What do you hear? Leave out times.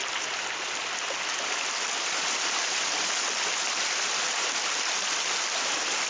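Shallow river rushing steadily over rocks.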